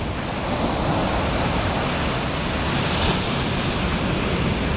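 Ocean surf: waves breaking and washing up the beach, a steady rush that swells about a second in, with wind buffeting the microphone.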